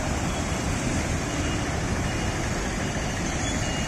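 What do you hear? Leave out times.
Water jetting up through a road surface from a burst underground pipe, gushing and splashing with a steady rush.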